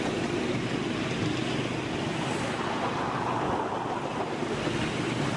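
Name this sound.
miniature train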